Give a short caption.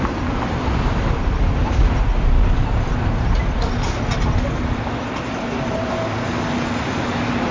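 Busy city street traffic.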